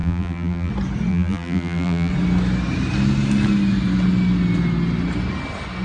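Bin lorry's diesel engine running as it approaches, a steady low drone that grows louder and then eases off near the end, with a faint high whine above it.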